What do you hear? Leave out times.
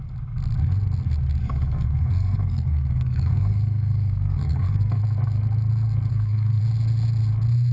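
Off-road 4x4's engine running as it drives over rough dirt and rocky ground, with a steady low drone.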